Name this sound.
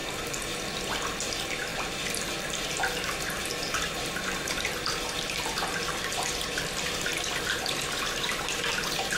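bath tap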